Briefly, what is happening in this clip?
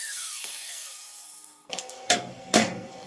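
Angle grinder running steadily with a high whine.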